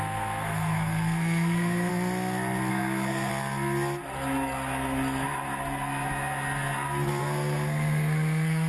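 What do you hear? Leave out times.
Sport motorcycle's engine pulling hard at high revs, its pitch climbing under acceleration and dropping abruptly at about five gear changes.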